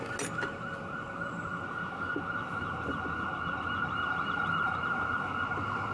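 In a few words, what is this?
scrap metal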